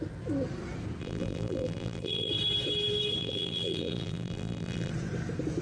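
Domestic pigeons cooing: low, wavering calls repeating throughout. About two seconds in, a high steady tone sounds for nearly two seconds over them.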